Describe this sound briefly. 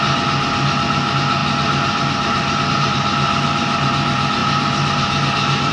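Compressed-air blow gun blasting aluminium chips off machined parts in a CNC mill enclosure: a loud hiss in long blasts, broken by a few short releases of the trigger.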